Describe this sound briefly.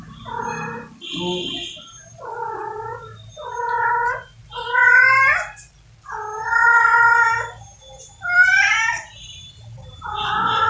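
A domestic cat meowing repeatedly, about seven drawn-out calls, several rising in pitch.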